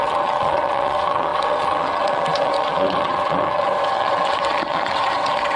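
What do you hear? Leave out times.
Twin-shaft shredder running with a steady whine from its motor and gear drive, while green papaya tumbles on the turning cutter discs with light knocks and crunches.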